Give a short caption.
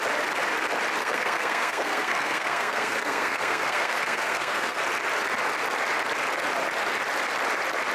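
A large audience applauding, steady and unbroken throughout: a long ovation.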